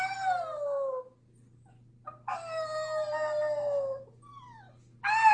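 Dog howling: three long howls in a row, each sliding downward in pitch as it ends.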